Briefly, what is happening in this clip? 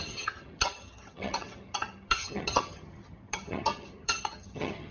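Metal spoon scraping and clinking against a steel saucepan and mixing bowl while melted peanut butter and honey is scraped out: soft, irregular clinks and scrapes throughout.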